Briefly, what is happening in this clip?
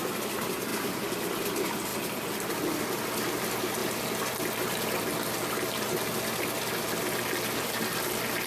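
Steady gush and splash of circulating water in an aquarium's sump, with a faint steady low pump hum underneath.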